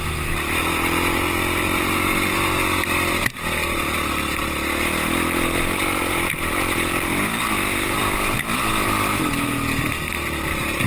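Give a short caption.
Off-road dirt bike engine running under load on a steady uphill climb, its pitch rising and falling as the throttle changes. Several sharp knocks stand out as the bike jolts over the rough trail.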